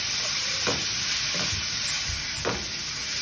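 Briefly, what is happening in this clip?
Chopped onions and green chillies sizzling in hot oil in a pan while a wooden spatula stirs them, with a few sharp scrapes of the spatula against the pan.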